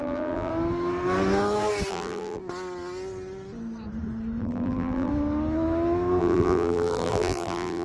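Racing superbike engines at high revs, two bikes accelerating hard one after the other. Each engine's pitch climbs steadily for several seconds and then drops sharply, about two seconds in and again near the end.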